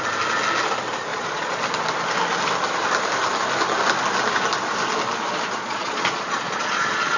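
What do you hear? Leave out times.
Model railway train running on the layout's track.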